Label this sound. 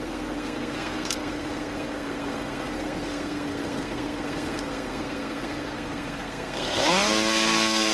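chainsaw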